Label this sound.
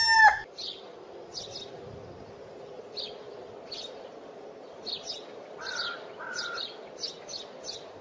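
rooster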